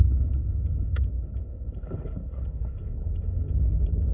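Low road and drivetrain rumble inside a 2005 Toyota Corolla's cabin as the car slows toward a stop, with a few light rattles. A steady low hum comes in near the end.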